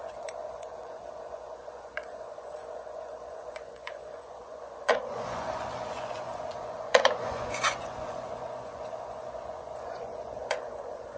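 Scattered small clicks and knocks of terminal hardware being handled as the insulated caps are unscrewed by hand from a welder's terminal board, exposing its brass terminal nuts. A dozen or so light ticks, with two sharper knocks a little past halfway.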